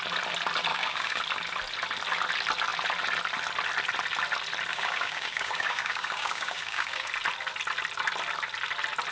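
Breaded whole shrimp deep-frying in hot oil: a loud, steady, dense crackling sizzle of bursting oil bubbles.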